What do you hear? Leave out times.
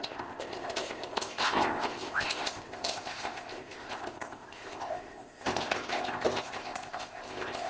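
Rod table hockey game in fast play: a rapid, continuous clatter of clicks and knocks as the control rods are twisted and pushed and the plastic players hit the puck.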